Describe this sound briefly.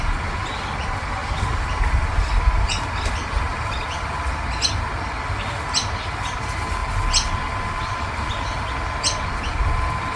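Birds chirping in the garden.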